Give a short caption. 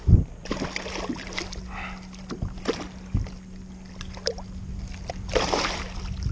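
A large redfish thrashing and splashing at the surface beside a plastic fishing kayak as it is gripped and lifted from the water, with water sloshing and knocks against the hull.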